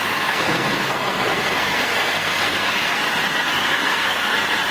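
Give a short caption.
Vacuum feeder (vacuum loader) of a packing machine running: the suction motor gives a loud, steady rushing whir.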